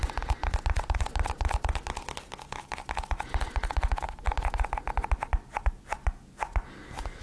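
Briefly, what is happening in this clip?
Rapid tapping on a snus box.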